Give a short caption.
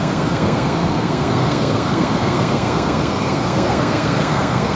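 Steady rush of rough surf breaking.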